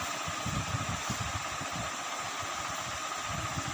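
Steady hum and hiss of a room fan, with irregular soft low knocks as a pen rules lines on paper on a desk.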